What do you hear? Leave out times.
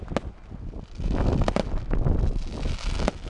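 Fireworks display: aerial shells bursting in many sharp bangs, one after another, with stretches of hissing and crackle between them.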